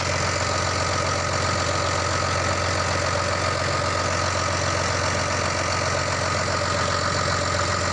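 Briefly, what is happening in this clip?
Heavy engine idling steadily, a continuous low hum with a steady high whine above it.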